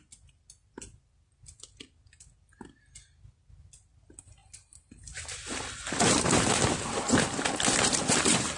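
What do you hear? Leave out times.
Scattered small clicks.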